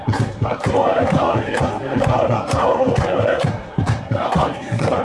Raatin stadion, Oulu, Finland - AC Oulu supporters singing and chanting
Supporters of football team AC Oulu singing and chanting during the first division match between AC Oulu and Jaro. Zoom H5, default X/Y module.
Pohjois-Pohjanmaa, Manner-Suomi, Suomi